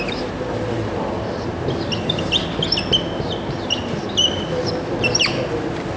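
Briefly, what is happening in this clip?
Whiteboard marker squeaking against the board as equations are written.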